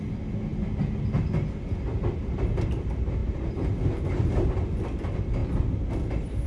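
Sotetsu 9000 series electric train running between stations, heard from inside the car: a steady rumble of wheels on rail with repeated clicks from rail joints. Near the end a motor whine comes in, falling slowly in pitch.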